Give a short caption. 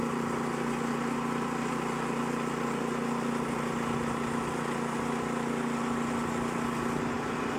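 Woodland Mills portable bandsaw sawmill's gas engine running roughly at low speed.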